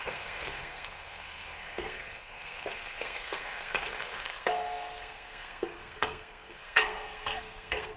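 Broccoli and garlic sizzling in hot oil in a wok while a metal wok spatula stirs and tosses them. The spatula scrapes and knocks against the wok again and again. The sizzle dies down toward the end.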